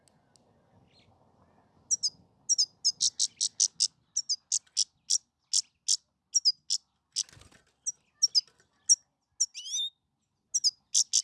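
Himalayan (grey-headed) goldfinch singing: starting about one and a half seconds in, a long, fast run of short, sharp, high twittering notes, broken by a few quick slurred phrases and one falling note. A brief soft rustle comes in the middle.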